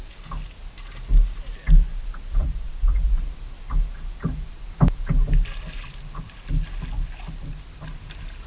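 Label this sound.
boat hull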